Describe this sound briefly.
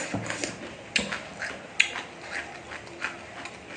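Close-up eating sounds of someone eating rice and curry by hand: chewing with many short, irregular wet smacks and clicks.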